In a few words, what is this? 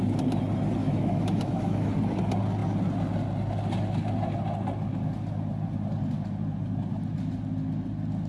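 miniature train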